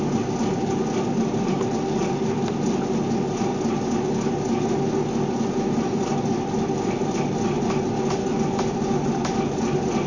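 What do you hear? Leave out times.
A steady mechanical hum of several held low pitches, unchanging, with a faint hiss above it.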